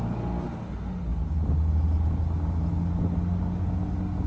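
1961 Mercedes-Benz 190SL's four-cylinder engine running while the car is driven; about a second in the engine note drops in pitch and grows louder, then pulls steadily.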